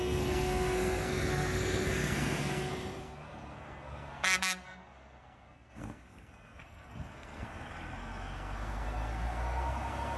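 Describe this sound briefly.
Heavy diesel trucks driving past on a busy road, with engine rumble and tyre noise swelling and fading as each one passes.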